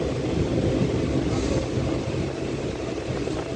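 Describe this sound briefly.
Passenger train running at speed, with a steady rumble of wheels on the rails and wind at an open door.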